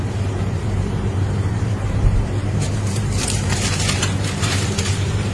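A steady low electrical-sounding hum, with rustling and scraping handling noises starting about two and a half seconds in.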